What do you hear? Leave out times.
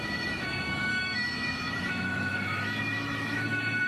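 Several German fire-engine two-tone sirens (Martinshorn) sounding at once, out of step with one another at different pitches, as a convoy of fire trucks drives past with their engines running underneath.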